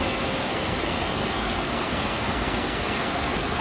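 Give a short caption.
FlowRider wave simulator: a steady, loud rush of pumped water sheeting up the ride surface.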